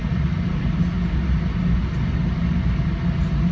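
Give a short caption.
Steady low rumble of a Caltrain commuter train heard from inside a passenger car as it rolls out of the station, with scattered faint clicks.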